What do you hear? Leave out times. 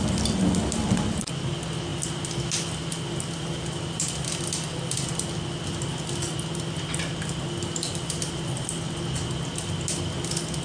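Wood fire crackling in a cast iron wood stove.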